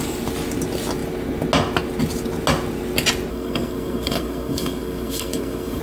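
A wooden spoon knocking and scraping against a nonstick wok while frozen stir-fry vegetables are stirred: a scatter of short, irregular clicks, the loudest about two seconds in and again a second later, over a faint steady hum.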